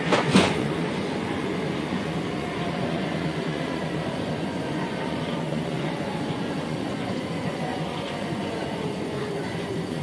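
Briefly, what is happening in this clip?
Steady rumble and wheel-on-rail noise heard from inside an electric passenger train pulling into a station.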